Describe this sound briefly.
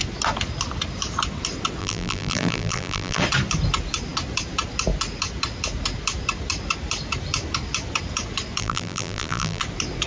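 Henry Massy verge fusee pocket watch of about 1710 ticking, faint, fast and even. A few louder clicks and knocks come from its silver pair case being handled.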